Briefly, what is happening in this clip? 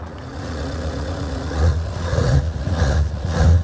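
Scania R770's 16.4-litre V8 diesel engine with stock exhaust, running at idle.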